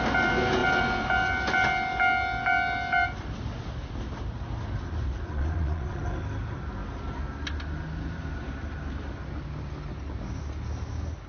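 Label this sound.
crossing bell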